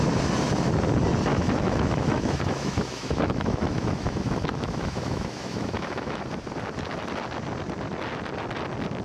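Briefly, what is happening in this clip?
A boat's engine running while the boat is under way, with wind buffeting the microphone.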